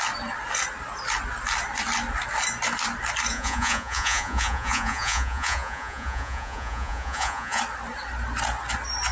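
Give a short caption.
Plastic layers of a QiYi 2x2x3 cuboid puzzle clicking and clacking as they are turned by hand.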